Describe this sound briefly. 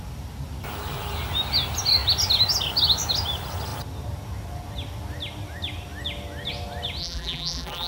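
Male painted bunting singing: repeated phrases of fast, high warbling notes over a low steady background rumble.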